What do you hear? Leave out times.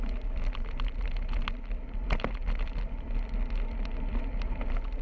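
Steady wind rush and rumble on the microphone while riding a bicycle, with road noise and many scattered short clicks and rattles.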